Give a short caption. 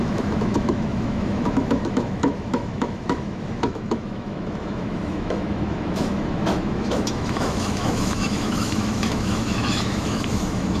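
Kitchen cooking sounds: utensils stirring and scraping in a pan over a steady background hum.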